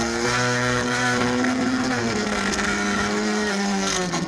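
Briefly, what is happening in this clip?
Volkswagen Beetle race car's Volkswagen Golf engine, heard from inside the cabin, running at high revs under hard driving. The engine note climbs and falls again and again.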